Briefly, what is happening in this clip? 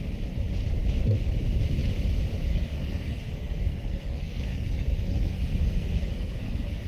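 Steady low rumble of a fishing boat's engine, with water splashing beside the hull and wind on the microphone.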